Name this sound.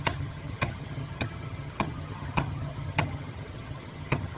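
clicks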